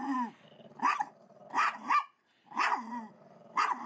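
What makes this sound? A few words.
dog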